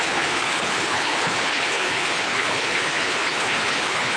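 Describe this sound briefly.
Lionel O27 model trains running on three-rail tubular steel track.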